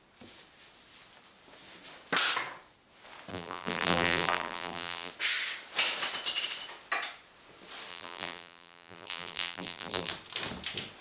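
A large cardboard shipping box and its plastic strapping being handled, in irregular stretches of rustling and scraping, with a quick run of short knocks on the cardboard near the end.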